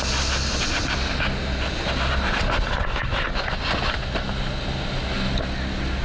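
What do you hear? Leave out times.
Dive boat's engine running with a steady low drone, with wind and a run of knocks and rattles from gear on deck.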